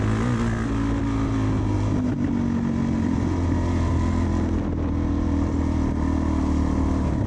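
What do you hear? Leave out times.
Trail motorcycle engine running under way at low speed, its note shifting in pitch a few times as the throttle changes, over a steady rushing noise.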